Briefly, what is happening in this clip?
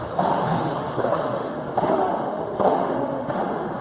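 Padel rally.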